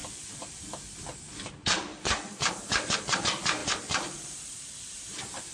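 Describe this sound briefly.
Automatic through-hole component insertion machine running.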